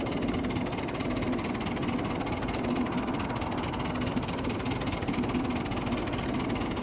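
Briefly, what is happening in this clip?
Live-steam miniature locomotive and its train running steadily along the track, a continuous mechanical running noise of the engine and wheels on the rails.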